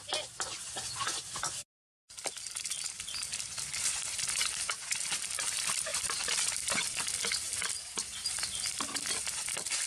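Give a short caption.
Rice and scrambled egg stir-frying in a steel wok: a steady sizzle with a metal spatula scraping and clinking against the pan.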